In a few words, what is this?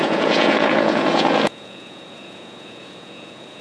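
helicopter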